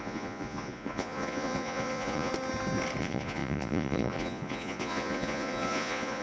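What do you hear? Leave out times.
Fireworks and firecrackers going off all over a city in a continuous crackle of pops and bangs.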